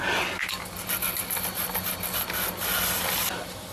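A cloth rag being handled and rubbed: irregular scratchy rubbing that grows hissier from about a second in, with a sharp click about half a second in.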